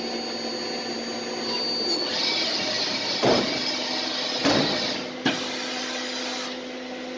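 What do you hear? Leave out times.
Mazak VTC-20B vertical machining center milling a part, running with a steady whine.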